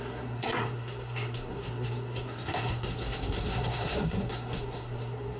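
Small hard household objects being handled and set down: a sharp knock near the start, then a run of light clicks and clatter around the middle, over a steady low hum.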